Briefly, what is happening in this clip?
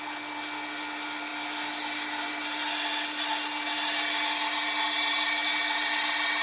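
Bandsaw running and cutting a curved line through a wooden board, with a steady high whine.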